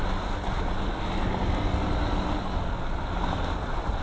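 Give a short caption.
Hero XPulse motorcycle's single-cylinder engine running steadily under way on a rough gravel track, with a continuous rush of wind and road noise.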